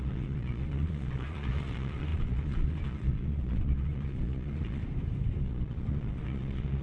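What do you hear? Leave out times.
Massey Ferguson 87 combine harvester working under load while threshing barley: the engine and threshing machinery run with a steady low hum and dense mechanical clatter.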